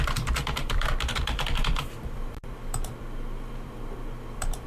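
Typing on a computer keyboard: a quick burst of keystrokes for about two seconds, followed by a few single clicks.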